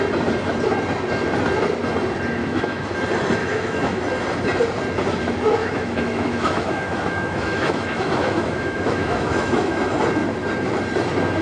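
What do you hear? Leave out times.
Freight train of covered hopper cars rolling steadily past, steel wheels clacking over the rail joints, with a steady high-pitched tone above the rumble.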